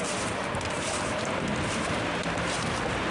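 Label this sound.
train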